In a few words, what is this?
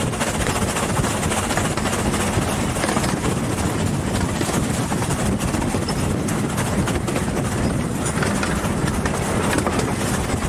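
steam locomotive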